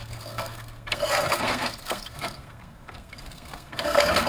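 Two pulls on the recoil starter of a Briggs & Stratton go-kart engine, each a second-long whirring rattle of the cord and the engine turning over. The engine does not catch, on its first start attempt after its dry tank was filled with gas.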